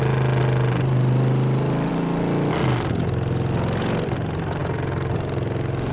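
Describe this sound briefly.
2018 Harley-Davidson Fat Bob 114's Milwaukee-Eight V-twin running loud through a Vance & Hines full exhaust on the road. The engine note climbs under throttle and drops back several times, as on gear changes.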